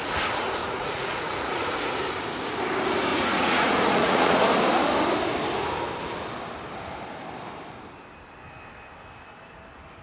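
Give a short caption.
Two jet airliners passing one after the other. First an Airbus A320-family twin-jet climbing out after takeoff.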